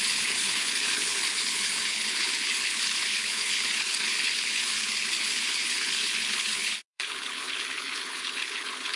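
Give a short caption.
Hundreds of small round firework stars tumbling in a rotating star-rolling bowl, a steady hissing rattle of pellets rolling over each other and against the bowl wall.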